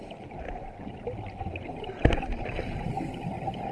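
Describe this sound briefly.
Scuba breathing heard underwater.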